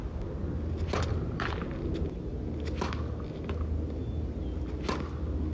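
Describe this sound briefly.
Tennis serves.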